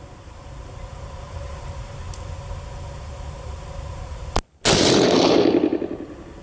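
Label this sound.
revolver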